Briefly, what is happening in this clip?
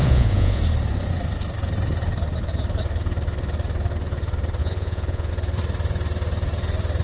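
Wheel loader's diesel engine working its bucket in loose earth.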